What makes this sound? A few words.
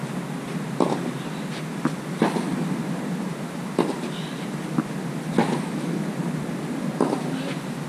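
tennis racquet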